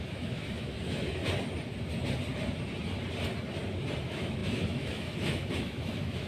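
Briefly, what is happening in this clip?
Train crossing a steel truss bridge, heard from an open coach doorway.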